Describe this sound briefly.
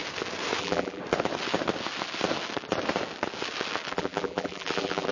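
Fireworks going off.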